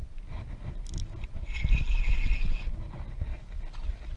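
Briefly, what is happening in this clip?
Close rubbing, scraping and knocking from the angler's arm and clothing brushing against the microphone while he reaches down to land a fish by hand.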